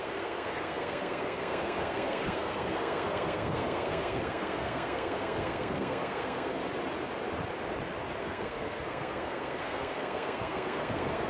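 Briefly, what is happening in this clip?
Sea surf breaking and washing over rocks.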